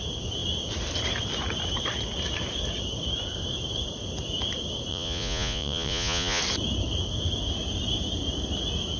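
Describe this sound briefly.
A backpacking stove burning steadily under a pot of water coming to the boil.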